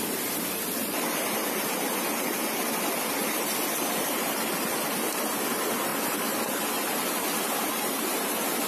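Steady rushing of running water, with two faint clicks in the middle.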